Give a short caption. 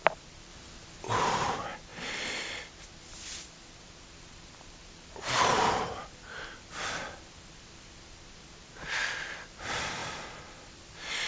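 A man breathing audibly during a stretch.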